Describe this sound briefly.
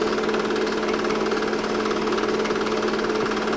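8mm film projector running: a steady, rapid mechanical clatter from the film-advance mechanism over a constant hum.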